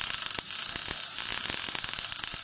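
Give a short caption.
MAG (GMAW) welding arc on steel plate, crackling and hissing steadily as a root pass is run.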